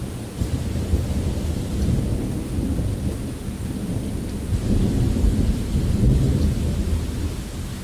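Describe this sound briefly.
Thunder.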